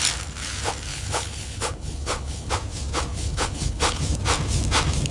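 A seasoning shaker being shaken over potato chips: a rhythmic rattling swish about twice a second, over a steady low rumble.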